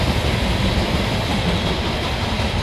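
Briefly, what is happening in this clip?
Coal hopper cars of a CSX freight train rolling past steadily, their steel wheels rumbling and clattering on the rails.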